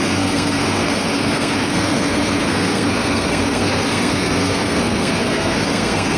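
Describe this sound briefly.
Heavy-duty wheat cleaning and grinding machine running steadily, a continuous even mechanical drone with a low hum under it.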